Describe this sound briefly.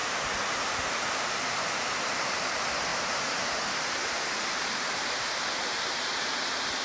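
Rushing water of Awamata Falls, a broad cascade sliding over bedrock, and of the river rapids below it: a steady, even roar of falling and flowing water.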